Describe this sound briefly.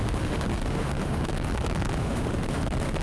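Quadcopter drone's propellers and motors heard through its onboard camera microphone: a loud, steady buzzing noise.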